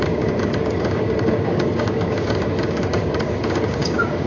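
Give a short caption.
Inside a 2021 Nova Bus LFS hybrid transit bus on the move.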